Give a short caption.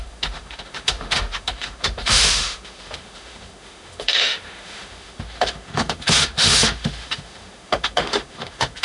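Cordless drill run in repeated short bursts at a wooden cabinet, mixed with knocks and clatter of thin wooden slats being worked loose.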